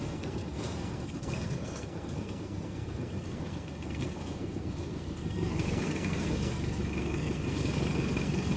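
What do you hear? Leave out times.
Bus engine running and road noise heard from inside the cabin, with interior parts rattling to the engine.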